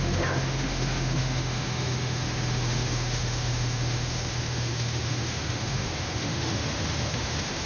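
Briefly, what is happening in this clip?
Heavy rain pouring onto a paved street and pavement, a steady dense hiss throughout.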